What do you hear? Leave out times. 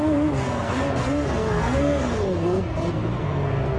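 Sport quad (ATV) engines revving hard in repeated surges on a steep sand dune climb, the pitch swinging up and down with the throttle.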